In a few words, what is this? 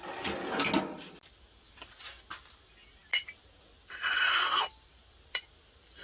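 knife on glass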